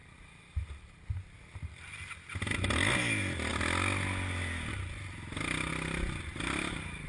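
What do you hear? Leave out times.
Dirt-bike engine running.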